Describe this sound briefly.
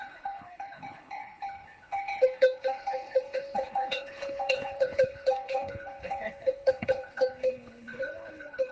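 Camel herd with bells jangling in quick, uneven pulses at two steady pitches, and now and then a low wavering camel grumble. Locals take such camel sounds as a sign of the January rutting season.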